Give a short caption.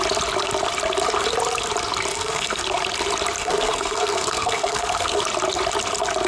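Hot-spring water pouring steadily from the bath's spout into the pool, a continuous splashing with no breaks.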